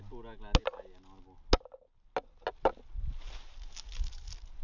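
A large knife chopping through a plant stalk on the ground: two sharp chops about a second apart, then three lighter quick cuts, followed by a longer rustling.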